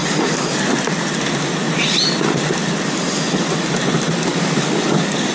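Steady outdoor hiss with scattered light ticks and a brief high chirp about one and a half seconds in.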